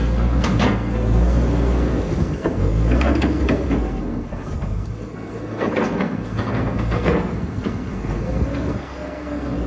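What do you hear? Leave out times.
Wheel loader's diesel engine running and revving up and down again and again as it works.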